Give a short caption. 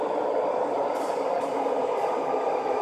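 Vancouver SkyTrain Expo Line train running at a station: a steady rumble with a whine from its linear induction motors that slowly falls in pitch as the train slows.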